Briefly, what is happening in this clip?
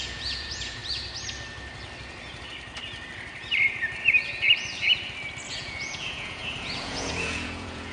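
A bird calling in short bursts of quick rising notes.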